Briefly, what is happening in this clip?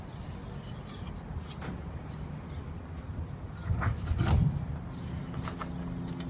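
Scattered clicks, taps and knocks of thin aluminium sheet panels and a plywood template being handled and set down on the pins of a wooden jig, and of wing nuts being fitted. A few louder sharp knocks stand out among the light clicks.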